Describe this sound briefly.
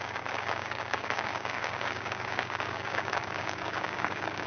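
Steady rain, a dense crackle of drops hitting close by, with a faint steady low hum beneath.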